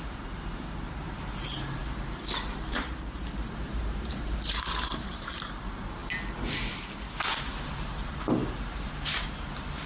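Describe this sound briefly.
Metal spoon clinking against a glass mug while a drink is stirred and water is added.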